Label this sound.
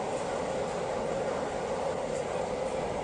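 freight train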